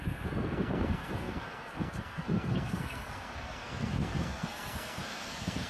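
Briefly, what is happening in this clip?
Wind buffeting the microphone in low, gusty rumbles.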